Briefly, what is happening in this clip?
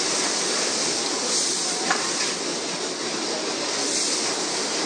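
A large aluminium stockpot of tomato-paste spice base sizzling and bubbling hard over a burner, a steady loud hiss with scattered knocks of the long metal ladle against the pot.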